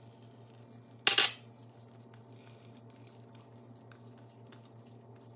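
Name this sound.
frying pan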